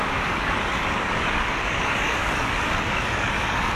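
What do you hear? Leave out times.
Airbus A330-200 airliner's twin turbofan engines running as it rolls out on the runway after landing.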